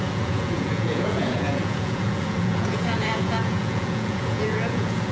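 A steady low hum, with a voice talking faintly in the background.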